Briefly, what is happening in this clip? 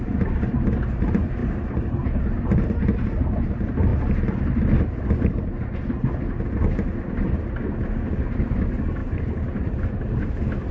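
A Yamaman Yukarigaoka Line rubber-tyred people-mover car running along its concrete guideway, heard from inside the cab. A steady running noise of tyres and running gear, with a faint steady hum.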